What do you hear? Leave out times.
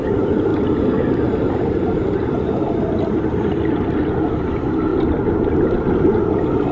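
Muffled underwater ambience in a swimming pool, heard from beneath the surface: a steady, low rushing of water with no distinct events.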